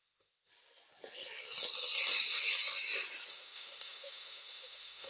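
Minced meat dropped into a very hot oiled pot, bursting into a loud sizzle about a second in, then settling into a steady, quieter sizzle as it starts to brown.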